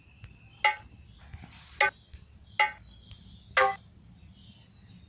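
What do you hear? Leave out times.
Dholki drum samples previewed one at a time.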